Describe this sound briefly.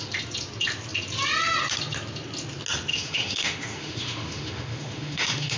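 Metal spoon stirring chopped fruit through a thick yogurt-and-cream mixture in a glass baking dish: wet squelching with scattered clinks and knocks of the spoon against the glass.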